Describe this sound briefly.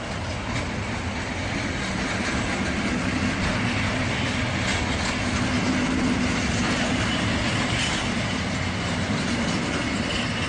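Freight train of container and tank-container wagons rolling past, wheels running over the rails with scattered clicks.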